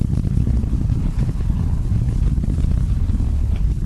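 Distant roar of an Atlas V rocket's engines during ascent, heard as a steady low rumble with a crackle running through it.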